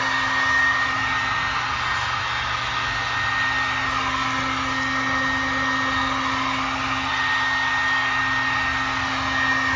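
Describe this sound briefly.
Electric heat gun blowing steadily at a gearbox casing to heat a seized bearing free.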